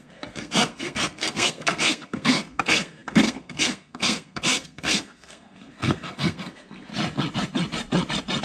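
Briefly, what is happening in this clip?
Farrier's hoof rasp filing a horse's hoof wall: runs of quick back-and-forth scraping strokes.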